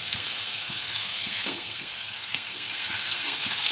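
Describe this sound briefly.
Marinated chicken leg pieces sizzling steadily in hot butter in a metal kadai.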